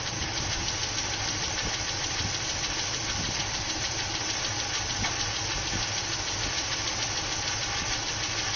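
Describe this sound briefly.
Chevy 350 small-block V8 idling steadily with the air cleaner off. It has a top-end noise that the owner takes for a bad valve rather than lifter tick, and hopes is only old gas.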